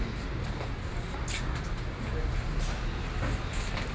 Ln., Zhulin Rd., Yonghe Dist., New Taipei City - Checkout
Checkout, Sony PCM D50 + Soundman OKM II
29 September, ~13:00